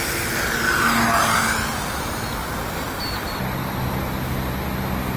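Propeller of a model glider's nose-mounted DT750 brushless outrunner motor whining as the plane is hand-launched and flies off. The whine is loudest about a second in, then drops in pitch and fades, leaving a fainter steady hum.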